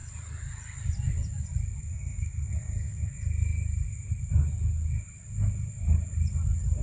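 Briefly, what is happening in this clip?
Forest ambience.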